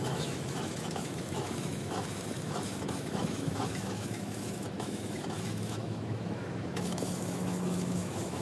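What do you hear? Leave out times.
Electric arc welding crackling and sizzling steadily over a low steady hum, as a crack in an excavator swing-circle grease box is welded up.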